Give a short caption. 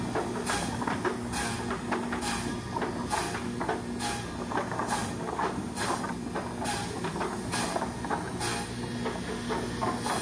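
Pallet board notcher and stacker line running with a steady machine hum.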